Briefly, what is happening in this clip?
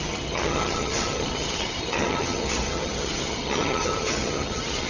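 Wire mesh weaving loom running, weaving 40-mesh stainless steel wire cloth.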